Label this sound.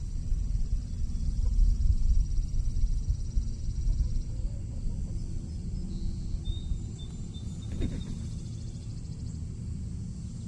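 chicken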